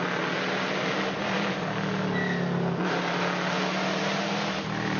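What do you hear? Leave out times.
Rally car engine revving hard on a closed stage road as the car approaches, with exhaust and tyre noise.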